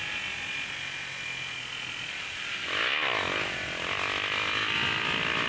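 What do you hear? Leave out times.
Motorcycle engine running while riding, with wind noise.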